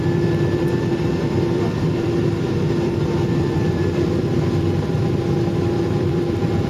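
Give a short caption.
Jet airliner cabin noise on final approach: a steady engine and airflow rumble with a constant hum and a few higher engine whines that drift slightly in pitch.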